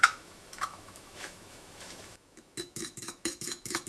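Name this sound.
frying eggs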